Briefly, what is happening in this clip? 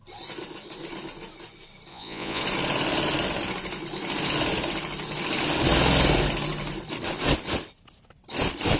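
Domestic sewing machine stitching fabric.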